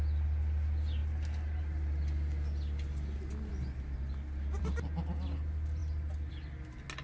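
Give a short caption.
Goat bleating.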